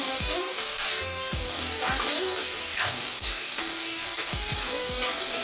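A metal spatula stirs pumpkin strips frying in oil in a pan. The oil sizzles, and the spatula scrapes sharply against the pan a few times.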